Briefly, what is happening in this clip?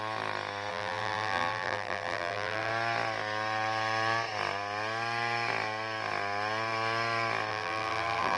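Stihl 070 two-stroke chainsaw at full throttle, ripping a log lengthwise into planks.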